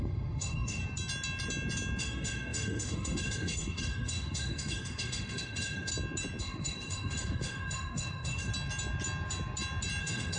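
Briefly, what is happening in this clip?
Huron Eastern freight train's diesel locomotives approaching.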